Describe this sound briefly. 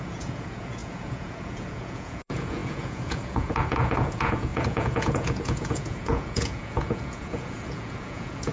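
A wooden spoon stirring thick red-pepper noodle sauce in a ceramic bowl.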